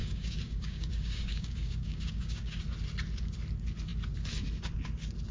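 Gloved hands pressing and packing damp shredded cardboard and sawdust spawn into a plastic flowerpot mould: soft, irregular rustling and crackling over a steady low hum.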